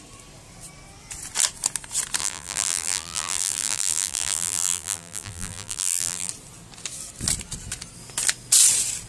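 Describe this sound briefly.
Paper courier envelope being opened by hand: irregular bursts of paper tearing, rustling and crinkling.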